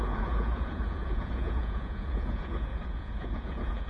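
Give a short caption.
Freight train's covered hopper cars and caboose rolling past: steady noise of steel wheels on the rails, with a few louder knocks.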